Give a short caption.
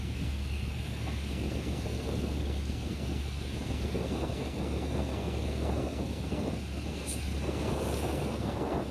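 Diesel-hauled passenger train pulling out, heard from inside a carriage.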